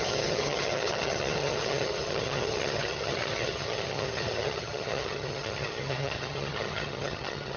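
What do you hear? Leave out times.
Keikyu 1000 series electric train pulling away.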